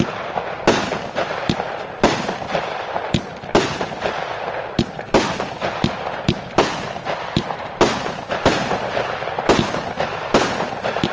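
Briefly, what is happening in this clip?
A 200 g, 25-shot consumer firework cake firing shot after shot.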